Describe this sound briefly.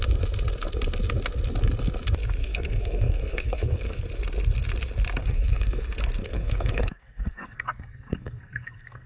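Underwater sound on a coral reef: a dense crackle of fine clicks over a low rumble of moving water.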